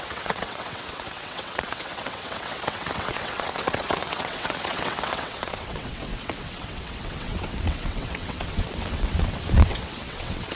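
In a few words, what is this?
hail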